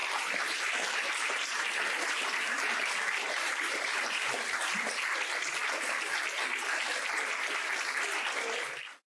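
Audience applauding steadily, a dense wash of many hands clapping, which cuts off suddenly about eight and a half seconds in.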